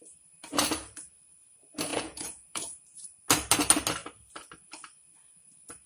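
Metal spoon scraping and clattering against a small frying pan, stirring diced coconut frying in ghee: three bursts of quick clicks and scrapes, then a few single taps.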